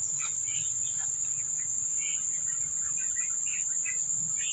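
Steady high-pitched insect drone, with faint scattered bird chirps over it.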